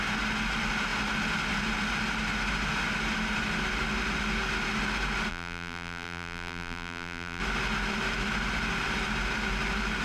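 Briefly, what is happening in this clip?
Single-engine light airplane in flight: the piston engine and propeller make a steady, unbroken drone mixed with wind rush, heard from outside the fuselage under the wing.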